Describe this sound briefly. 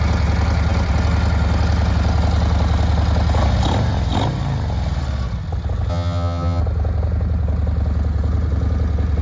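Harley-Davidson Milwaukee-Eight V-twin, bored out to 117 cubic inches (1923 cc) with torque cams and Screamin' Eagle pipes, idling steadily.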